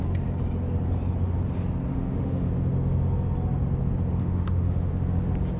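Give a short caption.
A steady low engine drone with a few faint clicks and knocks over it.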